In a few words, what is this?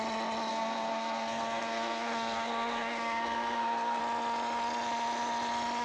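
pulse jet engine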